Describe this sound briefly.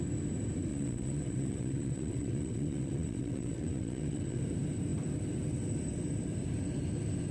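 Steady jet-engine and airflow noise inside the cabin of an IndiGo Airbus A320-family airliner in the climb after takeoff: a constant deep rumble with a thin high whine running over it.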